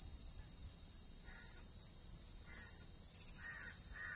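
Steady high-pitched drone of insects, with a crow cawing in a series of short calls starting about one and a half seconds in.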